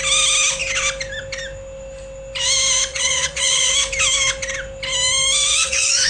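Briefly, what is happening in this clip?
Juvenile long-tailed shrike giving repeated begging calls, gaping with wings fluttering.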